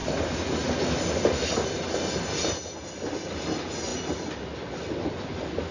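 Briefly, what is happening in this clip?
Freight train of hopper wagons rolling steadily past, with continuous wheel-on-rail noise.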